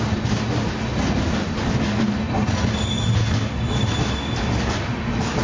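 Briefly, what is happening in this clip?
Passenger train of LHB coaches rolling along the platform: a steady rumble of wheels on rails.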